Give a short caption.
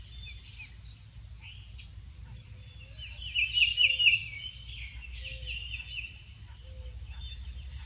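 Several songbirds singing together in a morning chorus.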